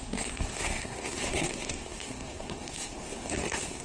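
A plastic mailer bag crinkling in irregular crackles as hands handle it and pull at its sealed end to open it.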